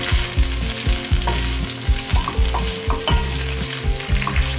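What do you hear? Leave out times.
Cut green beans sizzling in hot oil in a black speckled kadai while a wooden spatula stirs and tosses them, with frequent light knocks and scrapes of the spatula against the pan.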